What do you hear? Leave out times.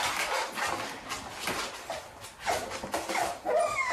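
Seven-week-old American bully puppies whimpering in several short high cries, some sliding up or down in pitch, among small clicks and rustles.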